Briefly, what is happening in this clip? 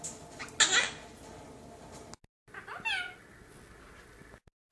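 Quaker parrot (monk parakeet) giving three short calls, each falling in pitch, over a steady background hiss of recording static.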